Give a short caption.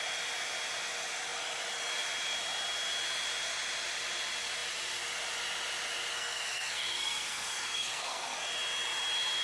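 Revlon One-Step Volumizer hot-air brush running steadily: an even rush of blown air with a thin, high-pitched whine.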